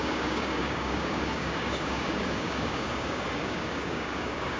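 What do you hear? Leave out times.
Diesel engines of a tracked excavator and an articulated dump truck running steadily, with surf washing on the shore, at an even level with no distinct impacts.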